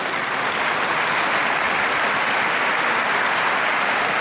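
Large seated assembly applauding, a dense, steady clapping.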